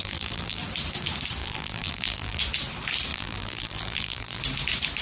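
Rain pouring down onto wet paving: a steady hiss with many close drips and splashes. It stops abruptly near the end.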